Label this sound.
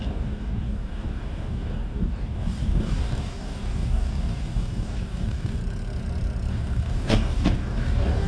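wind noise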